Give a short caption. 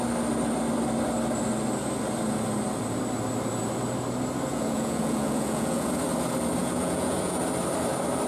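Hino 500 FM heavy truck's diesel engine running steadily as the loaded truck comes down a steep grade, with a thin high whistle wavering slightly in pitch over the engine sound.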